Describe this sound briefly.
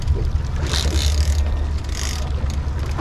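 Fishing reel being cranked under load while fighting a bluefin tuna, its gears and ratchet clicking, over a steady low rumble.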